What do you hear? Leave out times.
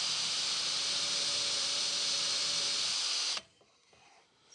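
Cordless drill, mounted in a drill guide, running at a steady speed as it bores holes into a wooden board.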